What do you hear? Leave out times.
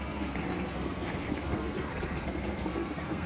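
Steady outdoor rushing noise, like running water or wind.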